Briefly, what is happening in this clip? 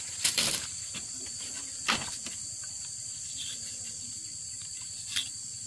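Insects keep up a steady high buzz.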